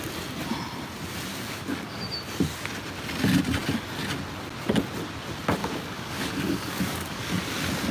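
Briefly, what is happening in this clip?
Plastic kayak bumping and rubbing as the paddler shifts her weight in it against the shore.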